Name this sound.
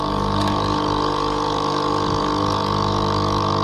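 coffee machine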